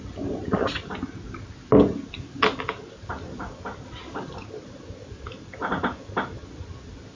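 A drinking glass set down on a desk with a sharp knock about two seconds in, among scattered light clicks and taps.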